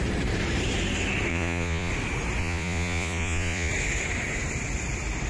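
Road traffic: vehicles moving slowly through a highway toll plaza, a steady rumble of engines and tyres. A passing vehicle swells and fades about half a second in.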